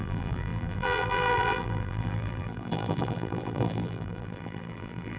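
A vehicle horn sounds once: one steady toot of under a second, about a second in, over a steady low rumble. A burst of clattering follows around two and a half to three and a half seconds in.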